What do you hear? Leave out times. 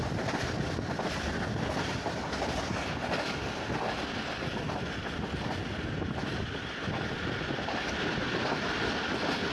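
Passenger train running at speed through a tunnel, heard from an open door of the carriage: loud, steady rumble and rattle of the wheels on the rails.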